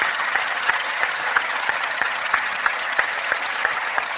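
Hall audience applauding, with one person's louder claps standing out in a steady rhythm of about three a second over the mass of clapping.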